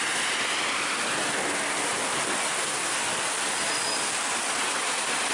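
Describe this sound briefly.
Heavy rain pouring down in a steady, loud hiss, with buses and other traffic swishing through standing water on the road; the tyre spray swells and fades a few times as vehicles pass.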